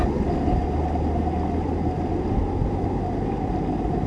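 Steady rush of fast-flowing river water over a riffle, with a low rumble underneath.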